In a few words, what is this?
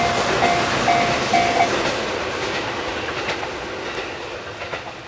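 train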